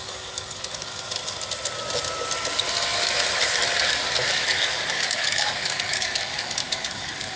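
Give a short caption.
Piko G-scale garden railway train running past on its track: a small electric motor whine with quick clicking of wheels over the rails.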